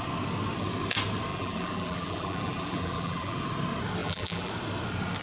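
Small, sharp plastic clicks of miniature replica candies being set into a tiny candy tin: one click about a second in, two quick ones after four seconds, and a fainter one near the end.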